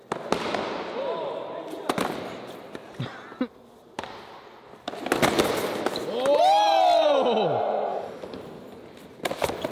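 Onewheel boards knocking and slapping onto a concrete floor in sharp single hits every second or few, mixed with riders' shouts, including a long rising-then-falling 'whoa' about six and a half seconds in.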